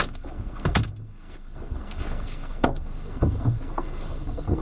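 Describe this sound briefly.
Several sharp knocks and thumps from a freshly netted king salmon being handled in the landing net on a boat deck, over the steady low hum of the boat's engine.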